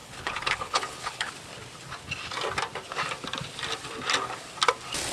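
Dry hay rustling and crackling in irregular small clicks as hands pack and tuck it around a drying pole. Near the end it changes to a steadier scraping rustle of a wooden hay sledge being dragged over grass.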